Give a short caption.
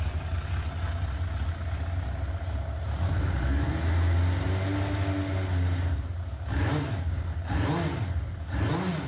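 Suzuki Inazuma 1200's inline-four idling steadily through a Yoshimura titanium full exhaust.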